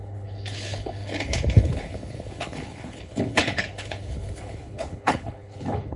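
Irregular rustling, clicking and knocking of things being handled, with a single thump about one and a half seconds in, over a steady low electrical hum.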